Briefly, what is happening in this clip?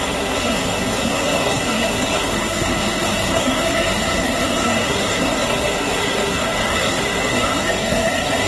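Heavy transport helicopter in flight, heard inside its cabin: a steady drone of engines and rotors with several steady whining tones.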